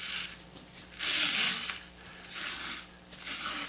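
Blue painter's tape being pulled off the roll in about four short, noisy pulls as it is wrapped around a bowl on the lathe.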